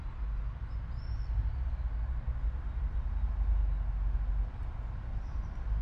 all the mornings of the ... - jun 20 2013 thursday 07:33